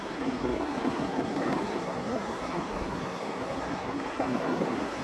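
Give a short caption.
State Railway of Thailand passenger coaches rolling past a station platform: a steady running noise of steel wheels on the rails.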